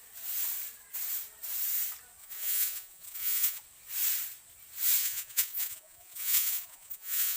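Short hand broom sweeping a floor in steady strokes, a dry swish about every three quarters of a second.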